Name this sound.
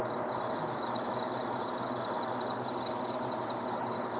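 lathe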